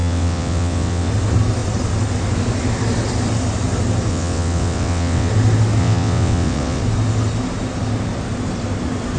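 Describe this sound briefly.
Korail 311000-series first-batch electric multiple unit pulling out of the station and running past. Its traction motors whine and rise slowly in pitch as it accelerates, over a steady rumble of wheels on rail.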